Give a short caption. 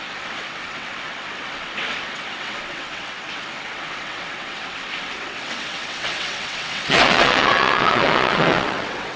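Steady heavy rain falling on pavement during a thunderstorm.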